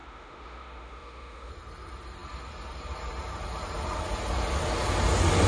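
Deutsche Bahn ICE train approaching at speed: the rush of wheels on rail and air grows steadily louder, from faint to loud as it nears the end.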